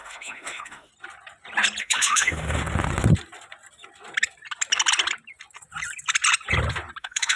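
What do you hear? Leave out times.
A flock of budgerigars chirping and chattering almost without a break.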